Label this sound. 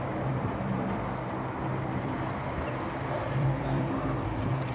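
aircraft engine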